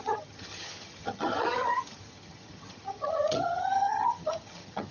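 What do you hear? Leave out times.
Hens clucking and giving longer drawn-out calls, some rising, some falling.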